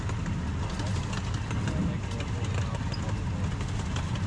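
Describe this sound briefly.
A miniature park train heard from its passenger car while running: a steady low rumble of the train and its wheels on the track, with a thin steady whine.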